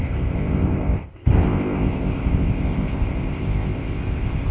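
Hot air balloon's propane burner firing, a steady loud roar that cuts out for a moment about a second in and then lights again.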